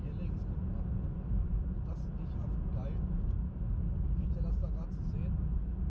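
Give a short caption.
Steady low road and tyre rumble inside a moving car's cabin. Faint talk comes and goes over it.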